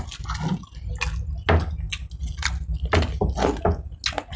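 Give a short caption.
Wet eating sounds of chicken pulao being eaten by hand.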